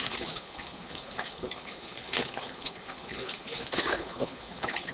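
Clear plastic packaging crinkling, with scattered small clicks and taps as plastic toy accessories are handled and taken out. A steady hiss of heavy rain runs underneath.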